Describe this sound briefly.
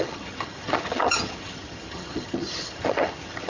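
Bedlington terrier scrabbling under a bed after a ball: short bursts of scuffling and clicking.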